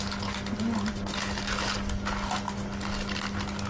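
Plastic strips of laundry-soap sachets rustling and crinkling in quick irregular clicks as they are handled and unfolded. A steady low hum runs underneath.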